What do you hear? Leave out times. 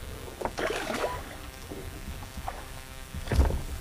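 Kayak being paddled with a double-bladed paddle: the blades dip and splash, and water trickles off them.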